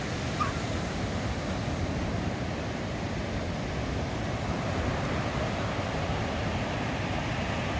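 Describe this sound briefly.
Ocean surf breaking on a rocky shore: a steady rush of waves.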